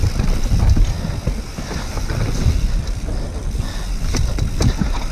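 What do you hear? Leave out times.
Mountain bike ridden down a dirt downhill trail: a steady rumble of tyres and wind on the microphone, with frequent clatters and knocks from the bike over rough ground.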